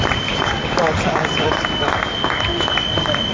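Marathon runners' shoes slapping on the asphalt as a crowd of them passes, mixed with spectators' voices and clapping. Sharp cracks come about three times a second over a steady patter, with a thin steady high tone underneath.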